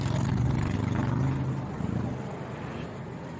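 A motor vehicle passing close by, its engine loud for about two seconds and then fading away.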